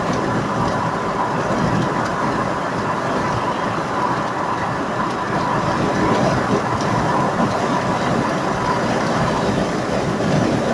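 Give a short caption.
Road noise inside a car's cabin at motorway speed: steady tyre roar and engine hum.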